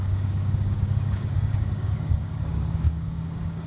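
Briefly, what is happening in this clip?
International DT466E diesel engine of an IC CE300 school bus heard from the driver's seat while the bus pulls away and drives on, its pitch rising and falling in steps several times.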